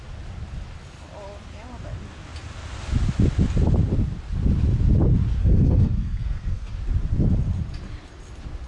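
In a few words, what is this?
wind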